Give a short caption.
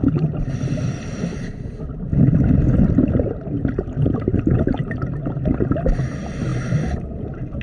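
A scuba diver breathing through a regulator underwater.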